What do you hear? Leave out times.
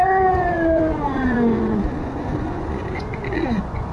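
Domestic cat yowling to warn off an intruding cat.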